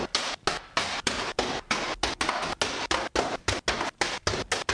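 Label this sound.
water bottle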